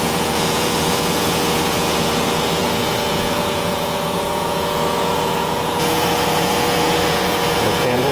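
Steady, loud hum of an electric air blower running, keeping an inflatable ride pumped up, with several pitches held at once.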